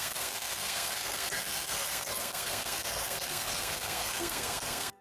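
Sliced onions sizzling steadily as they deep-fry in hot oil over a high flame. The sizzle cuts off abruptly about five seconds in.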